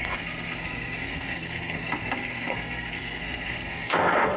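Electric starter motor on a Kohler Command 20 engine, freshly repaired with welded-up washers, spins in one short, loud grinding burst about four seconds in. Before it, a faint steady hum and a few light clicks.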